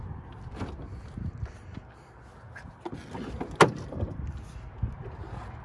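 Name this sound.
car hood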